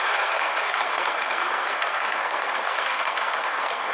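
Model London Midland Class 350 electric multiple unit running along the layout's track: a steady whirring running noise with irregular light clicks of the wheels over the rail joints, easing slightly towards the end.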